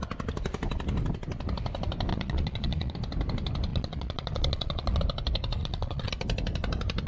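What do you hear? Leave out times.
A small engine running with a rapid, steady pulse.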